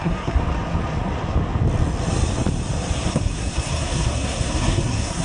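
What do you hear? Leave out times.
Steady wind rushing over an action camera's microphone while riding a racing bicycle.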